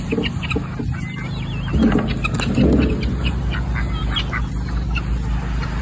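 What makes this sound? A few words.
duck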